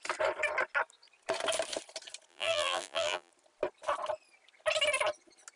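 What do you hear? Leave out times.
A boy's voice making short wordless vocal sounds: several separate pitched bursts with short pauses between them.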